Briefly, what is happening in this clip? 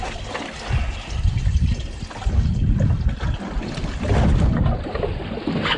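Wind buffeting the microphone and water splashing against a boat's hull, an uneven low rumble that swells and fades.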